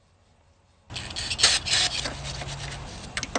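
Metal parts of a Puch Maxi E50 moped engine's disassembled top end rubbing and scraping as they are worked by hand, starting about half a second in, with a few sharp clicks near the end.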